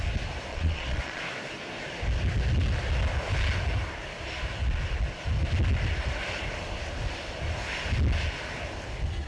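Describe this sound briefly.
Airbus A320's CFM56-5B jet engines running at idle as the airliner taxis in, a steady jet hiss. Under it a heavy low rumble swells and drops away irregularly, like gusts of wind.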